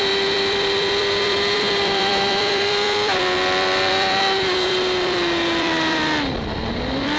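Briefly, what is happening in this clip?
BMW HP4 superbike's inline-four engine at high revs under load, heard from on board over steady wind rush.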